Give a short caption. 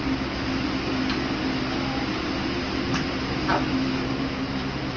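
Electric fan running with a steady low hum and hiss, with a few light clicks of utensils.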